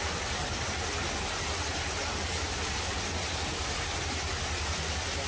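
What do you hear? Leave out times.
Steady rush of a waterfall spilling down a quarried limestone rock face into a pool, with a low rumble underneath.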